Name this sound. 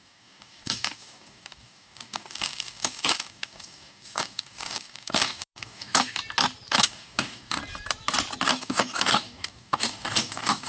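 knocking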